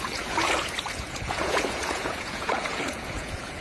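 Shallow seawater splashing and sloshing as a rope line of crab traps is worked through it, in irregular small splashes, with one sharp knock about two-thirds of the way through.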